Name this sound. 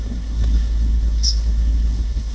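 sparrow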